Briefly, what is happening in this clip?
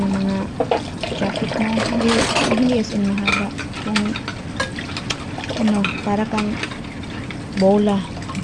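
Tap water running into a stainless steel sink while dishes and a bundle of chopsticks clatter and click under rubber-gloved hands.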